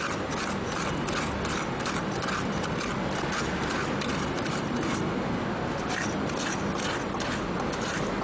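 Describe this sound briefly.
A lining rammer tamping refractory lining material into a furnace.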